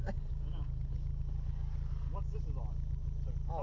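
Mazda Miata's four-cylinder engine idling steadily, heard from inside the car, a low, even rumble; voices talk briefly outside near the end.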